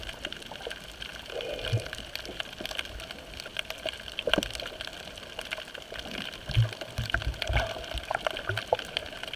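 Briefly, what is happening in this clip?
Underwater sound picked up by a camera held below the surface over a coral reef: a steady wash with a faint hum and a constant crackle of fine clicks, broken by occasional low bumps.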